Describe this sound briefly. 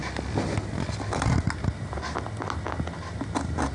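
A rabbit gnawing on a seed stick treat: faint, irregular little crunches and clicks.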